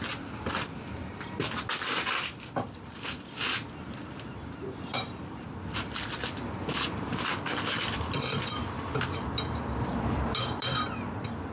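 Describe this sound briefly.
Hammer blows on a chisel chipping at a concrete block pillar.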